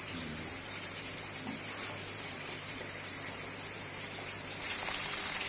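Aquarium aeration bubbling steadily with a low hum. About four and a half seconds in it gives way to louder sizzling of small climbing perch (betok) frying in oil in a pan.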